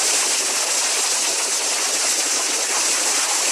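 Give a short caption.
Mountain waterfall crashing onto rocks: a steady, loud rush of falling water, mostly high and hissy with little low rumble.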